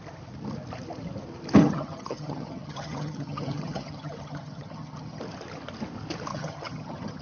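A single loud knock about one and a half seconds in, from fishing gear and crates being handled on a wooden jetty and moored wooden boats, over a steady low rumble of wind on the microphone.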